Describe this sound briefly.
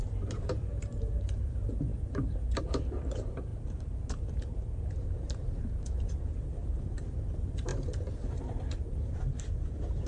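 Steady low rumble of wind buffeting the microphone, with scattered small clicks and scrapes of a metal spoon and skewer being handled at a wooden table.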